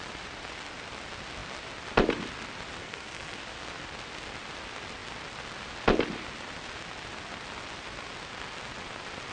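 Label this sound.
rifle shots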